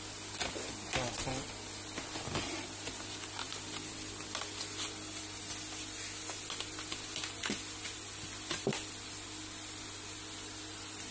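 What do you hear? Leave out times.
White perforated plastic storage basket being lifted out of its rack and turned over by hand: irregular light plastic clicks and knocks.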